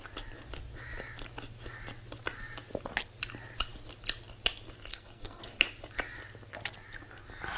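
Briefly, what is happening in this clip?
Close-miked chewing and biting of food eaten by hand, with irregular sharp clicks and crunches, over a steady low hum.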